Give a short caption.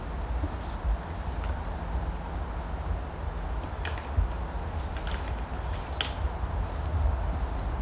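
Insects trilling steadily in two high, finely pulsing tones, over a low rumble.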